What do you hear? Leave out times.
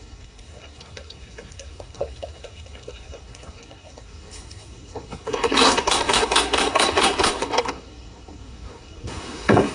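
Brake fluid poured from a bottle into the master cylinder reservoir.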